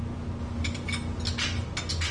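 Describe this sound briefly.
Metal clinks and knocks of hand tools working the rear shock spring adjusters on a Polaris HighLifter 850 ATV: scattered sharp clicks in bunches.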